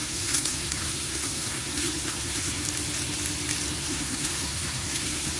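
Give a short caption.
Bacon-cut pork belly slices sizzling in hot oil in a non-stick frying pan: a steady sizzle with frequent small crackles and pops. A steady low hum runs underneath.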